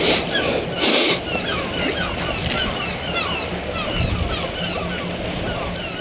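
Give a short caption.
Footsteps on wet shoreline rock with wind buffeting the microphone and the sea lapping gently.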